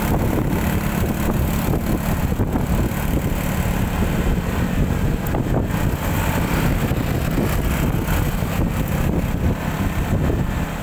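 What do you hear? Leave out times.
Motor scooter engine running steadily while riding at around 40 km/h, a constant low drone with road rumble.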